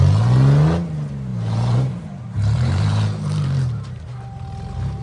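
Rock-crawler buggy's engine revving in short bursts, rising and falling about three times as it climbs a steep rock ledge.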